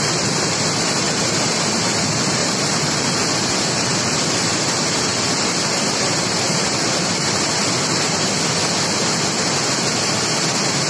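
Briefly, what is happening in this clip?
River water pouring steadily over a small weir into a pool, a constant rushing noise that does not change.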